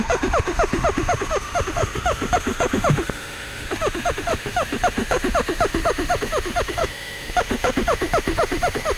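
A cloth rubbed fast back and forth on a glass lightboard to erase marker, squeaking on each stroke at about five strokes a second. It stops briefly twice, about three and a half and seven seconds in.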